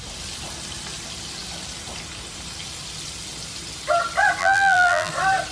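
A rooster crows once, about four seconds in, the loudest sound here, over the steady sizzle of battered squid frying in a pan of oil.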